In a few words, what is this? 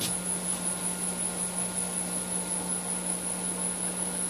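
hum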